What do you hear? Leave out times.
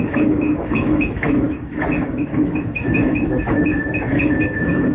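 A cow being milked by hand into a steel bucket: streams of milk squirting into the milk already in the pail in a quick, even rhythm, over a steady low hum.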